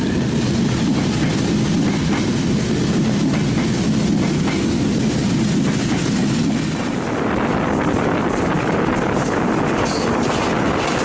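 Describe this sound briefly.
Running noise of a passenger train heard from an open coach window: wheels on the rails and rushing air, steady and loud.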